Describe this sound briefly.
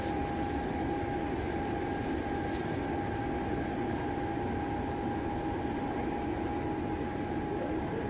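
Hankyu 7000 series electric train running at speed, heard from inside the car.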